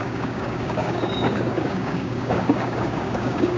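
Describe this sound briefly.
A large container ship passing close: a steady low engine drone under the crackling wash of its bow wave on the water.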